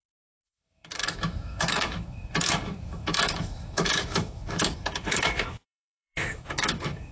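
Socket ratchet wrench with a 10 mm socket clicking in repeated strokes as it turns out the screws of a plastic radiator cover, a sharp click about every two-thirds of a second with finer pawl ticks between. The sound cuts out abruptly twice.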